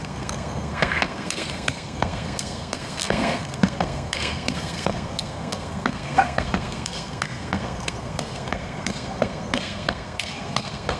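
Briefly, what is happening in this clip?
Gumboot dance: a solo dancer's rubber gumboots are slapped by hand and stamped on stone paving.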